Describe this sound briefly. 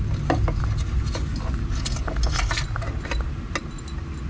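Small clicks, taps and rattles of plastic wiring connectors and cables being handled while an e-bike controller's harness is plugged back together.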